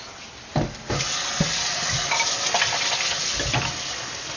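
A frying pan of tomato, pepper and meat sauce on a gas burner. A knock comes about a second in, then a loud sizzle starts suddenly, with a few knocks of a spatula stirring in the pan. The sizzle eases off near the end.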